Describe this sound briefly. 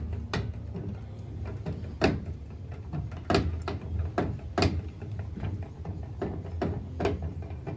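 Roll-out van awning being wound open with a hand crank.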